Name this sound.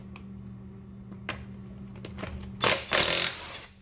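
impact wrench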